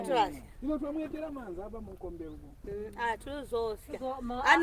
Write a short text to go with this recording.
Mugande, Zubo's project officer describes where we are and introduces us to the Tuligwasye Women Group who are working at this site maintaining a garden during the rainy season. Zubo Trust recently assisted the women in the construction of a pond for fish farming. Zubo Trust is a women’s organization bringing women together for self-empowerment.